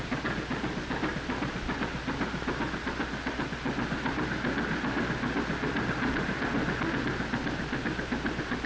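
Steady background hiss and low hum with a dense, irregular crackle of small clicks, typical of the worn soundtrack of an old film between narration.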